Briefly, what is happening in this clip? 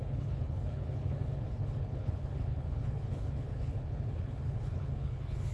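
Heard from inside a moving bus: the steady low rumble of its engine and tyres as it drives along at an even speed.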